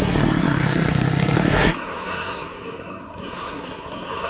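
Dirt bike engine running loud and close, holding a fairly steady pitch, then cutting off suddenly about two seconds in. A fainter dirt bike engine follows, revving with rising pitch near the end as the bike climbs a slope.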